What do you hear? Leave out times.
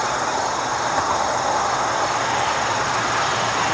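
Steady chorus of crickets and other insects.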